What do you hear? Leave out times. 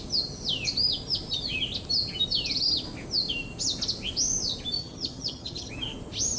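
Small birds chirping and twittering in quick, dense runs of short falling notes.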